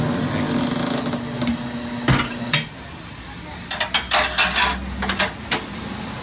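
A tire changer's turntable motor runs with a steady hum as a tire is worked onto an alloy rim, then stops about three seconds in, just after two sharp knocks. A quick run of metallic clanks and clicks follows, and a steady hiss starts near the end.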